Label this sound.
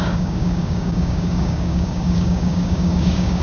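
gasp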